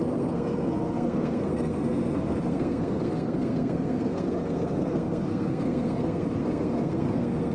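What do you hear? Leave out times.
Loud, steady cabin noise of an Airbus A320-family jet airliner in flight, heard from a window seat over the wing: engine and airflow rush with a steady hum running through it and no change in level.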